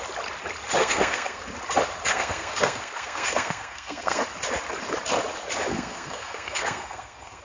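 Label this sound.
water splashing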